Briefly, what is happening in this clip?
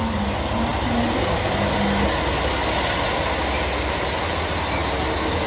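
Chizu Express HOT7000-series diesel multiple unit pulling into a platform at low speed: a steady, loud low rumble of its diesel engines and running gear.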